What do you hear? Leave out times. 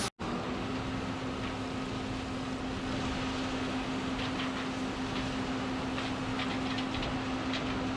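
Combine harvester and farm machinery running steadily while harvesting corn, broken by abrupt cuts between takes.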